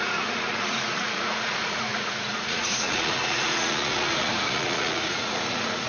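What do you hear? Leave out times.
A steady engine drone: a low even hum with a rushing noise over it, holding level throughout.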